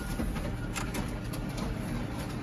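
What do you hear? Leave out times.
Car crusher's engine and hydraulics running steadily under load as the lid presses a stack of junk cars flat.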